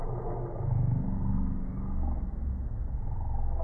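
A domestic cat's purr played back in slow motion, lowered into a deep, steady rumble.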